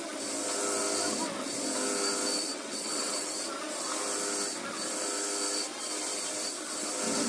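Motor-driven wire wheel brush spinning against a hand-held motorcycle spoke rim, scouring the metal: a steady scratchy hiss over a pitched hum, easing off briefly about once a second as the rim is turned.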